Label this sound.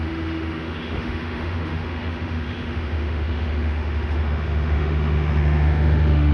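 motor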